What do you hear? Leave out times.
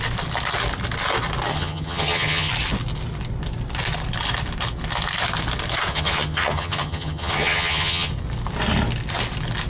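Foil wrappers of Panini Phoenix football card packs crinkling and tearing as they are handled and ripped open by hand, in irregular bursts with two longer stretches of crinkling.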